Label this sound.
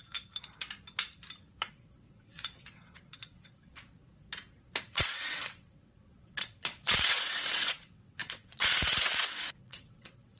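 cordless drill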